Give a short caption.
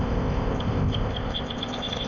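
Steady buzzing hum of many honeybees in flight around a hive freshly stocked from a package.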